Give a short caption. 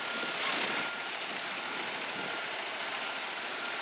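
Fire department helicopter hovering close overhead, with a fire engine's diesel running.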